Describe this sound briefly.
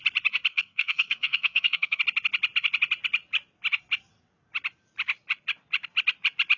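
Yellow-vented bulbul giving a fast, rattling chatter of rapid clicking notes, nearly without pause.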